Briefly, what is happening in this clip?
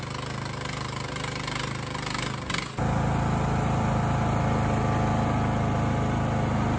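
Craftsman DLS3500 riding mower's 20 hp Briggs & Stratton Intek single-cylinder engine being started.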